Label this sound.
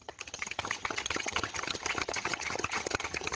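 applause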